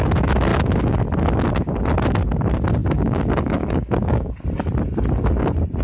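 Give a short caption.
Wind buffeting the microphone in uneven gusts, with water splashing as a person wades and swims across a shallow bayou.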